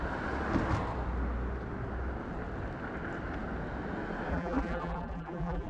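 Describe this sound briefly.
Riding noise from a Nakto F6 electric fat bike on the move: a steady rush of wind and rolling tyres with uneven low rumbling, broken by a few short knocks.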